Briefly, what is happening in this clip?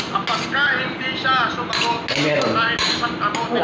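A metal spoon knocking and scraping against a metal rice-cooker inner pot as cooked rice is tapped out into a bowl. It comes as about ten sharp, irregularly spaced clanks.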